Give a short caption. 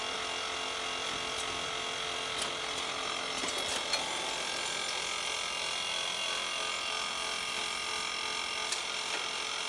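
Vacuum coffee powder packing line running: a steady mechanical whir with several constant tones, broken by scattered sharp clicks from the working mechanisms.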